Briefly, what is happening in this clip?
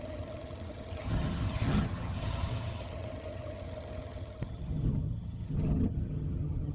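2014 Mercedes-Benz G63 AMG's 5.5-litre twin-turbo V8 idling with a few short rev blips, heard at the open engine bay.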